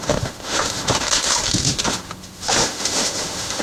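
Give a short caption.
Plastic trading-card packaging crinkling and rustling as it is handled and torn open.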